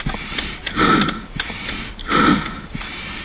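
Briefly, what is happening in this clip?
A mountain bike racer's own heavy breathing close to the microphone.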